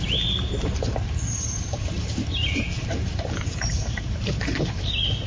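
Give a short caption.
Piglets eating fruit treats, chewing and crunching them and rooting in the dirt.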